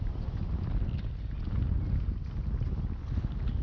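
Wind buffeting the camera's microphone: a loud low rumble that swells and dips.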